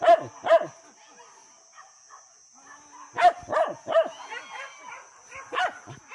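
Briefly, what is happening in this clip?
Hunting dogs barking loudly.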